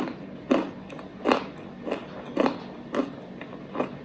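Close-miked chewing of a crunchy pretzel snack, with a sharp crunch roughly every half second, about seven in all.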